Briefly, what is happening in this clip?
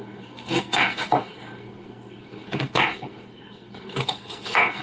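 Kitchen knife dicing an onion: irregular clusters of short, sharp knocks as the blade strikes through to the board.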